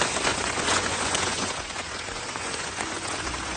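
Rain falling fast onto an open umbrella overhead: a dense, steady hiss of many small drop hits.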